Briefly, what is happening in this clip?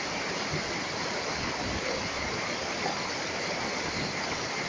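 Shallow mountain stream rushing over and around boulders in small rapids: a steady, even rush of water.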